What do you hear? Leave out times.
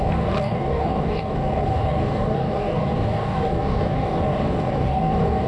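Steady mechanical hum with one constant mid-pitched tone over a low rumble.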